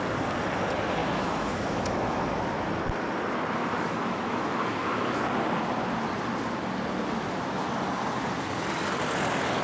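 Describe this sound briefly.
Steady urban traffic noise from passing cars, swelling a couple of times as vehicles go by.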